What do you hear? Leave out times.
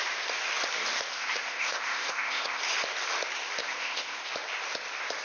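Audience applauding steadily.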